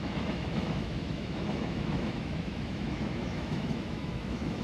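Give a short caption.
Electric commuter train running past on the adjacent tracks, with the steady rumble of its wheels on the rails and a clickety-clack over the rail joints.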